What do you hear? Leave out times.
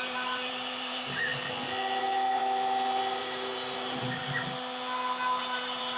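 A CNC router's 1 kW milling motor runs steadily with a constant whine while its surfacing bit faces the top of an end-grain hardwood board.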